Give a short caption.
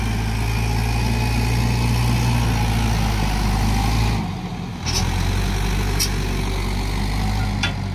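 Mahindra 475 DI XP Plus tractor's four-cylinder diesel engine running steadily while towing a threshing machine through soft ground.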